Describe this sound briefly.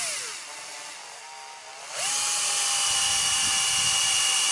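Handheld power drill spinning up and drilling a hole through a metal amplifier chassis with a steady whine.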